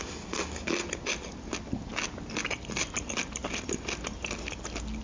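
Close-miked chewing of a mouthful of fresh cucumber, with crisp crunches and wet mouth clicks that thin out toward the end.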